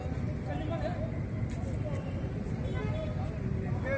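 Outdoor street ambience: a steady low rumble with indistinct voices of people talking.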